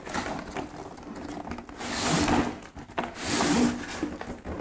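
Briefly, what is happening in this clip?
A cardboard toy box being handled and its lid worked off.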